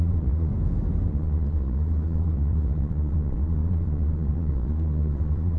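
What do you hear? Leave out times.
Car driving on an open road, heard from inside the cabin.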